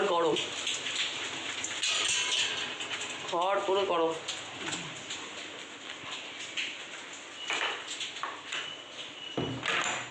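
A high, wavering voice-like call heard twice, near the start and again about three and a half seconds in, among scattered clicks and knocks.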